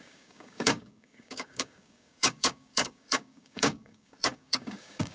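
Rubber mallet whacking the ignition lock cylinder on a 2005 Jeep Grand Cherokee's steering column: about a dozen sharp knocks in quick, uneven succession, the first the loudest. The blows are meant to jar loose a sticking lock cylinder that keeps the key from turning.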